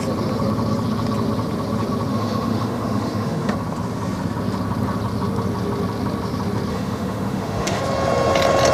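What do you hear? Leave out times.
A car engine idling steadily.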